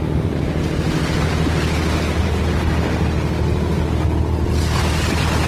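Small sea waves washing and lapping over wet shoreline rocks, with a louder wash about four and a half seconds in. A steady low engine hum runs underneath.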